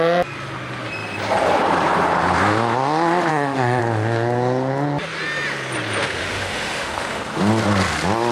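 Rally car engines revving hard through a corner, the pitch rising and falling as the drivers lift, shift and get back on the throttle. The sound changes abruptly twice as one car's pass gives way to the next.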